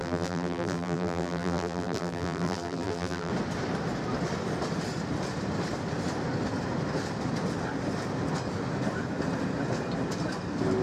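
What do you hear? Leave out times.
A train of empty Ealos open freight wagons rolling slowly through a yard, their wheels clattering and the bodies rattling.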